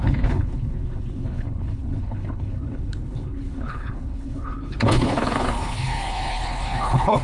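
Ford F-150 pickup running with a steady low rumble, heard inside the cab. About five seconds in, a sudden louder rush of noise with a steady whine cuts in, as a window is opened.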